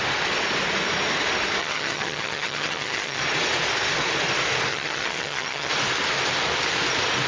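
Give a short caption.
HO-scale Roco model trains running on the layout's track: a steady rushing, rolling noise of small wheels on metal rails with the locomotives' motors whirring, with no breaks.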